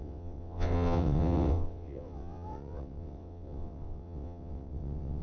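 Low, steady road and engine hum inside a moving car's cabin. About a second in, a person makes a loud, rough, breathy noise lasting about a second, followed by a short wavering vocal sound.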